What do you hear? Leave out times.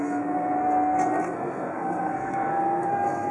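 Shinkansen traction motors whining as the train accelerates, heard inside the passenger car: several tones climb slowly and steadily over the rumble of the train running.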